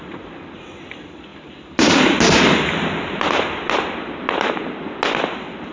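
Aerial fireworks shells bursting. Two heavy booms come about one and a half seconds in, then a scatter of sharper cracks, then another boom about five and a half seconds in, each trailing off.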